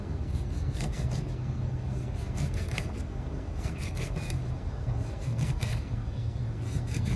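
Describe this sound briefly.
A knife and fish scraping and knocking on a wooden chopping board as a fish is prepared, with scattered sharp knocks, over a steady low rumble in the background.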